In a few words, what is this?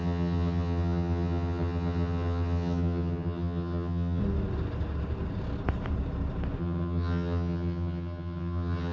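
truck engine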